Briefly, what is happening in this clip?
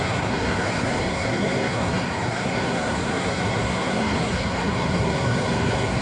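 Boeing 747-400 freighter's four turbofan engines whining steadily at low power as it taxis.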